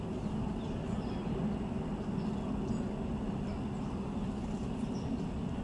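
Steady low rumble of vehicle traffic, with faint short bird chirps over it now and then.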